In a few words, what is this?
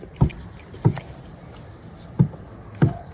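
chewing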